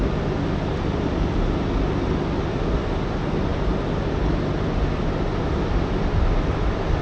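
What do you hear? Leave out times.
A heavy truck's diesel engine running steadily in the background.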